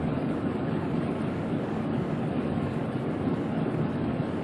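Steady rushing noise inside a pickup truck's cab while driving: the defroster fan blowing on the windshield, mixed with tyre and road noise on a wet, snowy road.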